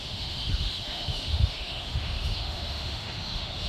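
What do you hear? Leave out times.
Wild birds calling and chattering in woodland.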